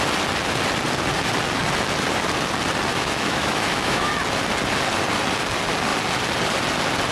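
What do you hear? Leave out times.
Very heavy rain pouring steadily, an even dense hiss.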